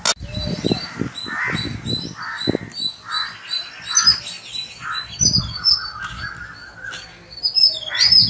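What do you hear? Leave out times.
Eggs being cracked one after another on the rim of a steel bowl: a series of sharp clicks.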